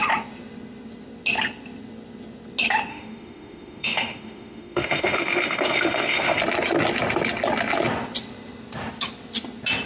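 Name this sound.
knife and jar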